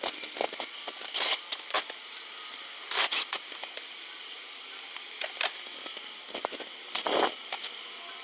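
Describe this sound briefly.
Craftsman cordless impact driver driving screws into a gate latch in short bursts.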